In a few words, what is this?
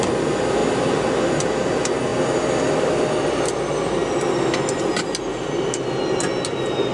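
helicopter turbine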